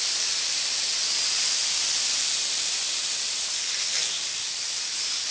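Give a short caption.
WLtoys V929 mini quadcopter's four small coreless motors and propellers running with a high-pitched whining hiss that wavers in pitch as it manoeuvres.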